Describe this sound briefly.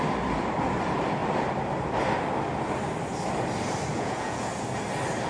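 HO scale model freight cars rolling along the track and over a truss bridge.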